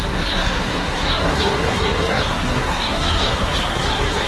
Park entrance with birds, Istanbul
pigeons and birds on a warm winter afternoon at the park entrance